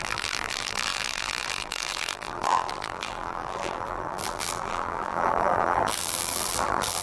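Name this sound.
spray can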